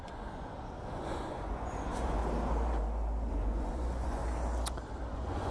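A car passing close by on a wet road, its tyres hissing on the wet tarmac, swelling as it approaches over a low steady rumble. A single sharp click about four and a half seconds in.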